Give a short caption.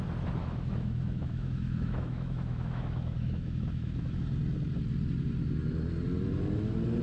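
Honda CBR1000's inline-four engine running under way.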